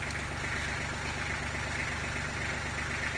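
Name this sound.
tractor engine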